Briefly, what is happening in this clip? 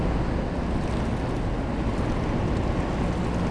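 Oil products tanker under way close by: a steady low hum from the ship with the rush of water along its bow, mixed with the wash of the sea.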